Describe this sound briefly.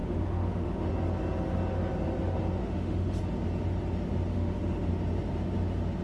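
Amtrak California diesel locomotive standing at idle close by, its engine giving a steady low drone. Fainter higher tones come and go behind it.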